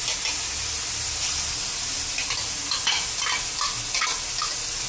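Onion-tomato masala sizzling in oil in a kadai, a steady hiss. From about two and a half seconds in, a spoon clicks and scrapes against the bowl and pan as thick yogurt is spooned into the masala.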